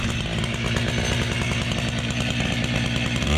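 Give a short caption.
A new Stihl MS880 chainsaw, being broken in, fires up and revs.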